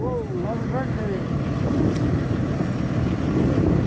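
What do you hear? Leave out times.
A group of men's voices.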